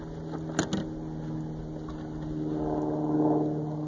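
A motor runs steadily, making a continuous even drone, with one sharp tap a little under a second in.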